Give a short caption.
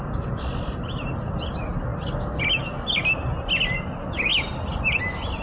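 Veery (sabiá-norte-americano, a North American thrush) singing: a quick, continuous run of short chirping notes, over a steady low rumble.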